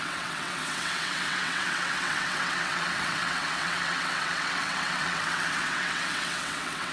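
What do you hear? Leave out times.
MS300 aluminium/uPVC circular saw switched on: the motor and blade start suddenly and run loudly with a steady hum.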